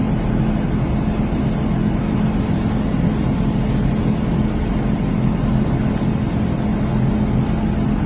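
Cabin noise inside a Class 150 Sprinter diesel multiple unit running at speed: a steady low hum from the underfloor diesel engine over the rush of wheels on rail, with no change through the stretch.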